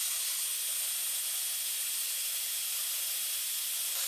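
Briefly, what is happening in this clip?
Angle grinder cutting a steel flat bar, a steady whine that dips in pitch now and then as the disc bites.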